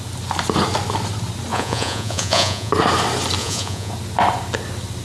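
A plastic syringe being drawn full of boiled linseed oil from its bottle: soft rubbing of the plunger and syringe tip against the bottle neck, broken by a few sharp plastic clicks, the loudest about four and a half seconds in.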